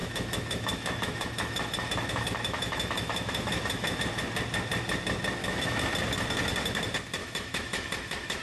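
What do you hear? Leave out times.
Hydraulic breaker on a Caterpillar excavator hammering a reinforced concrete bridge deck: a fast, steady rattle of blows with a ringing tone over the excavator's engine.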